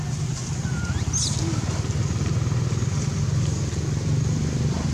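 Steady low hum of an engine running at idle, with one brief rising high squeak about a second in.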